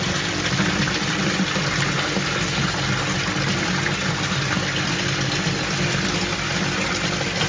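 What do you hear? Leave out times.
ACP-631 submersible aquarium water pump running, its outlet jet splashing and churning the water steadily, with a low motor hum underneath.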